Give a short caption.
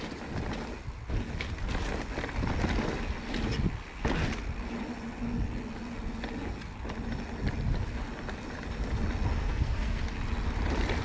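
ProPain Tyee enduro mountain bike riding a dirt trail: tyres rolling over the ground with frequent knocks and rattles from the bike over roots and bumps, and wind rumbling on the microphone.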